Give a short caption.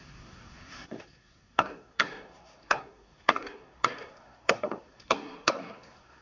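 Wooden mallet knocking a wooden wedge into the scarf joint (trait de Jupiter) of a timber beam: a quieter start.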